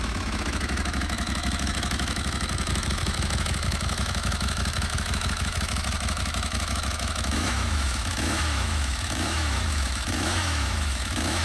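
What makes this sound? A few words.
motorcycle exhaust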